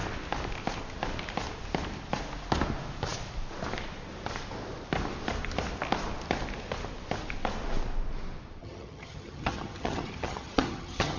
Sound effects > Human sounds and actions
FEETHmn Walking Down Footsteps Stone Staircase Sneaker old building Vienna
Me walking down a stone staircase recorded by myself with Røde NTG5 + Zoom F3
Footsteps, Staircase, Stairs, Stone, Walk, Walking